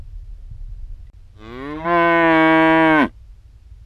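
A cow mooing once: a single loud call about a second and a half long that rises in pitch at the start, holds steady, then cuts off.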